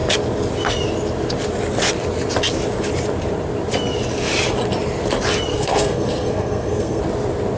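Footsteps on a patio and a few light knocks and clicks as tools and lumber are handled, over a steady low hum; the loudest knock comes about six seconds in.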